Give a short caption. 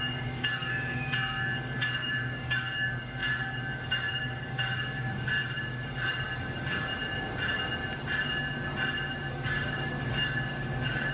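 Amtrak ACS-64 electric locomotive moving off slowly at low speed over a steady low hum of its blowers.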